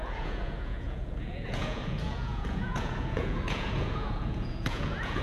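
Badminton rackets striking shuttlecocks: a run of about five sharp hits, beginning some one and a half seconds in, over the steady chatter of players in a large gym.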